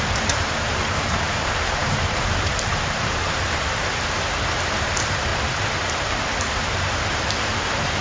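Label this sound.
rain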